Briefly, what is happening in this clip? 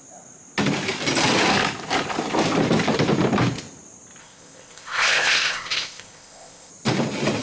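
Shovel scraping into a load of rocks in a pickup bed.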